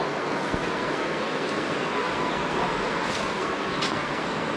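Steady outdoor background hiss, with a few faint short chirps and clicks.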